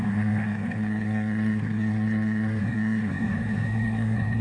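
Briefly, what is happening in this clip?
Suzuki VX800's V-twin engine running at road speed.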